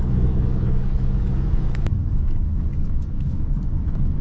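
Motorhome engine running and road rumble heard inside the cab while driving, with a steady engine tone that blurs out about halfway through. A sharp click about two seconds in.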